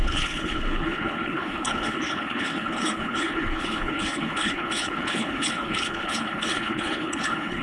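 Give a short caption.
Small clear plastic bag crinkling and rustling in the hands, in quick irregular strokes.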